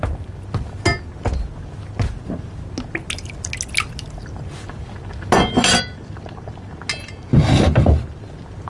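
Ceramic bowls and a ladle clinking as thin gruel is ladled into a bowl and bowls are set down on a stove. The loudest are two ringing clinks about five and a half seconds in, followed by a short clattering rattle about two seconds later.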